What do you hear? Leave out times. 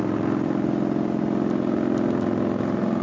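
Harley-Davidson Electra Glide Standard's Milwaukee-Eight V-twin engine running steadily at highway cruising speed, heard from on the bike.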